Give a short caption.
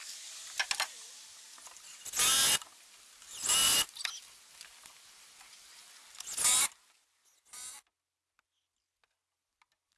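Cordless drill driving screws into wood framing in short bursts.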